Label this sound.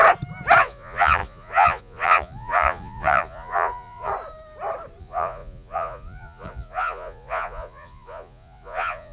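dog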